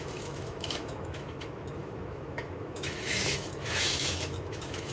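Pieces of edible gum (gond) being crushed and rubbed by hand on a stainless-steel plate: faint small clicks of hard bits against the metal, then scratchy rustling bursts about three and four seconds in.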